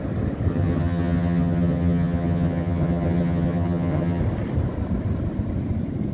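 Surf breaking and washing up a sandy beach, a steady rushing wash that swells about a second in, with wind buffeting the microphone.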